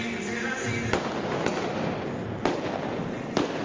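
Four sharp blank gunshots from a .45 revolver loaded with black powder blanks. The last three come at uneven gaps of about half a second, then about a second, then about a second.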